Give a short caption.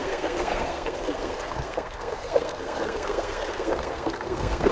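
Shallow river water flowing steadily, rippling around wading legs.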